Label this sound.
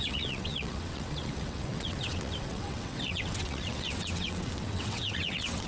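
chick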